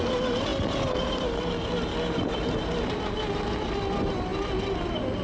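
Electric drivetrain of a 1/10-scale RC4WD Trail Finder 2 crawler with a Reedy 550 16-turn brushed motor, whining as it crawls over rock, the pitch wavering up and down with the throttle. A few sharp clicks come from the tyres and stones.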